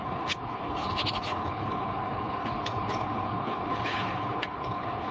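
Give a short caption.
Steady mechanical running noise with a constant whine, overlaid by frequent short clicks and taps.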